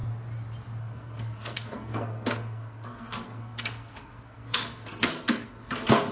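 Bent quarter-inch steel rod legs being slid into hinge-knuckle guides on a steel ammo-box wood stove: a series of metallic clicks and knocks, the sharpest and loudest ones coming in the last two seconds.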